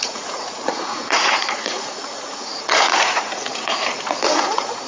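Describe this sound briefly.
Baseballs smacking into leather gloves during a game of catch: sharp pops.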